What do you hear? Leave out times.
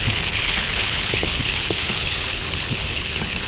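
Heavy rain striking a moving car's windscreen and roof: a steady hiss with many small drop ticks over the low rumble of the car on the wet road.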